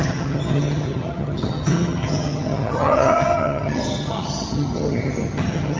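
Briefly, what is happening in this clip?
Basketball game sounds in a large gym: sneakers squeaking on a hardwood floor and a basketball bouncing.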